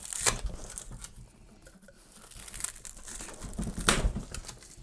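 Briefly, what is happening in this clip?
Black plastic film wrapped around a monitor box crinkling and crackling as it is handled and pulled off.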